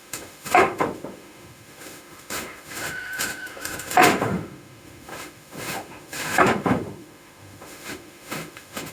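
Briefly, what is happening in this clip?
A Chinese cleaver chopping baby corn on a round wooden chopping block. Quick light taps of the blade on the wood.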